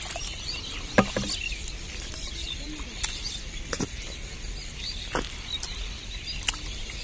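Scattered sharp taps and knocks, about half a dozen, from a small caught fish and hands moving in a plastic bucket while the fish is dropped in and worked off the hook. Birds chirp steadily in the background.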